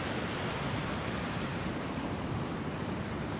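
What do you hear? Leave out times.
Steady rush of water pouring through a small rapids-style waterfall over rock ledges, an even unbroken roar.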